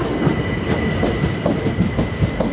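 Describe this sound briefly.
Gatwick Express Class 387 Electrostar electric multiple unit departing and running close past, its wheels clacking over rail joints and pointwork.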